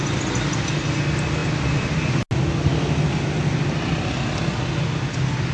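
Steady road traffic noise with a low hum. The sound cuts out for an instant about two seconds in.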